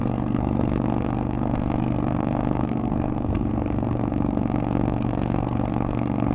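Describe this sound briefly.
Harley-Davidson Forty-Eight's air-cooled 1200 cc V-twin running through a Vance & Hines exhaust at a steady engine speed.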